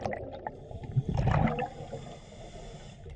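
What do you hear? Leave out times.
Scuba diver breathing through a regulator underwater.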